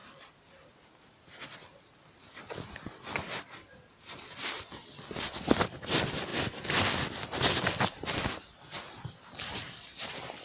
Via Fontesecco, LAquila AQ, Italia - a little walk during 2020 lockdown-04-01-2020
The bridge where i made this recording is still closed after the earthquake of 2009 in L'Aquila. Many people where doing little walks around there during the lockdown, but that day i was totally alone, so baiscally what you hear are my footsteps, some wind and a couple of cars moving in the streets under the bridge
Abruzzo, Italia, 1 April 2020